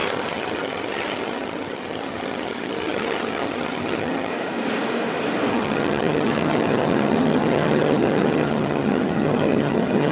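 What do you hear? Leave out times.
Freight train of autorack cars rolling past close by: a steady rumble of steel wheels on the rails, with clicking over the rail joints.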